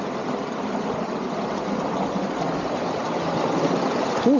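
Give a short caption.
Steady rushing of a river flowing over rocks.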